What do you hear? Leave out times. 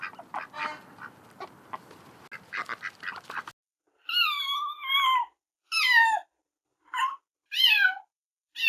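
A duck bathing on water, splashing with sharp bursts that grow into dense, continuous splashing.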